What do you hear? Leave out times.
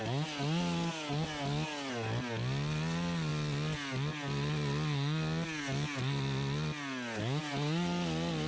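Two-stroke chainsaw revving up and falling back to idle over and over as it cuts the branches off a felled spruce trunk.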